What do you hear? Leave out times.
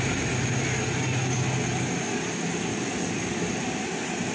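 Steady rushing of a stove burner under a large pot of sugar syrup that is heating but not yet boiling.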